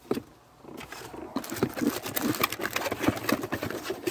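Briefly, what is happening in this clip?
A single click.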